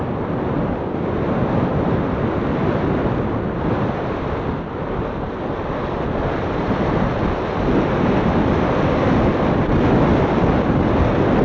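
Steady rushing wind noise buffeting the microphone, an even roar with no distinct events that swells slightly about seven and a half seconds in.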